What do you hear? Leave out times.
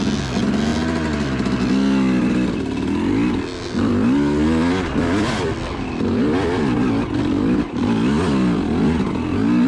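Yamaha YZ250 two-stroke dirt bike engine revving up and down over and over under load on a steep, rutted trail climb.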